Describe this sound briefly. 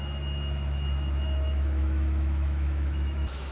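Construction-site machinery: a diesel engine running steadily.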